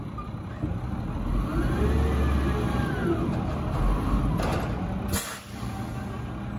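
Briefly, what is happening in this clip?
White GMC WX64 garbage truck's diesel engine running, revving up and settling back several times, with several sudden sharp hisses from the truck's air system in between.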